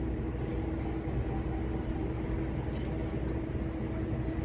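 Steady low machinery hum with a constant droning tone at one fixed pitch, from the engines of the ship the recording is made on.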